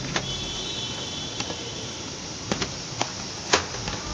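Handling noise: about six sharp clicks and light knocks at uneven intervals, the loudest nearly four seconds in, over a steady low hum.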